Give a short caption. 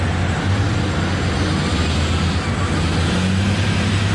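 Steady low rumble of a heavy vehicle engine running, with a noisy hiss over it.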